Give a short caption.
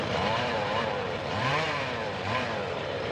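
Engine of a homemade saw rig running under load.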